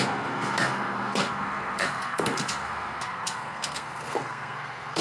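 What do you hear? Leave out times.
A hand hammer striking a freshly smelted, still-hot iron bloom held in tongs.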